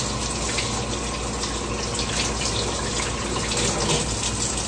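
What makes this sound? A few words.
water tap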